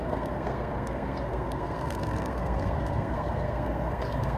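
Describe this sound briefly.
Class 56 diesel locomotive approaching at a distance, its engine a steady low rumble with a faint even pulse, with light scattered clicks over it.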